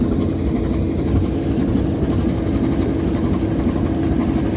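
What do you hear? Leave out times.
A large engine running steadily.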